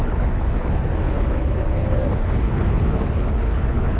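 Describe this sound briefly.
BMW car engine heard from inside the cabin while driven hard on a race track, its pitch climbing under acceleration again and again and dropping back at each shift or lift, over constant road rumble.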